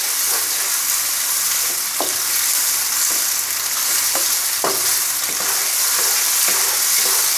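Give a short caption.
Chopped onion sizzling in hot oil in a non-stick wok, stirred with a wooden spatula that scrapes and taps against the pan.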